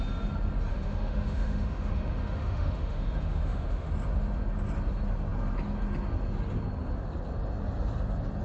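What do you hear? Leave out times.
Freight train tank cars rolling past close by, a steady rumble of steel wheels on the rails with faint clicks over the joints.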